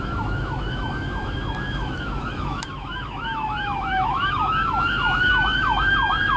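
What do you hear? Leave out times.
Ambulance siren heard from inside a car: a slow wail rising and falling.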